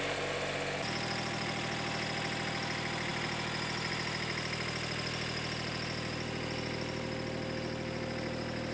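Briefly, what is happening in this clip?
Gehl 1620 mini skid steer's diesel engine running steadily.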